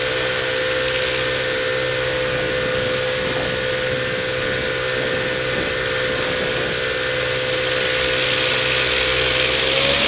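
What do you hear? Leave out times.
Avid light aircraft's engine and propeller running at low power while taxiing.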